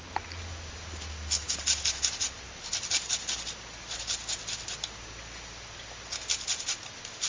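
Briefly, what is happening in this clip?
Garlic cloves rubbed back and forth on a flat metal hand grater to make a purée.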